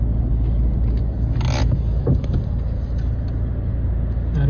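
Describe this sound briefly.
Steady low rumble of a car heard from inside the cabin.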